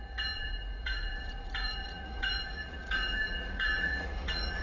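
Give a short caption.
Passing diesel passenger train led by an MBTA locomotive, its engine rumbling low.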